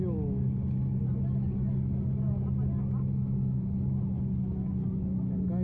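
Steady low engine hum of a motor vehicle, running at an even pitch without revving, with faint voices underneath.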